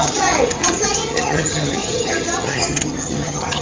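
Indistinct chatter of several voices in a room, with children talking and playing among them.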